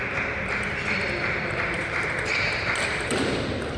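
Table tennis ball being hit in a rally: a few faint, sharp clicks of the ball on rackets and table over a steady background hiss.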